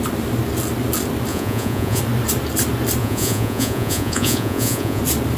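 Merkur 34C double-edge safety razor scraping through lathered stubble in quick, short strokes, several a second, with a faint scratchy rasp on each stroke.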